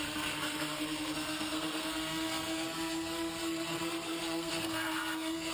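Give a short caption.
TBS Discovery quadcopter's electric motors and propellers whining in flight, picked up on board as a steady pitched hum.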